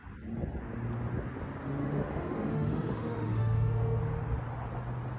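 Road traffic passing: a steady hum of cars with a low drone that swells to its loudest about halfway through and then eases.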